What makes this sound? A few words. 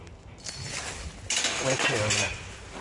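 handling noise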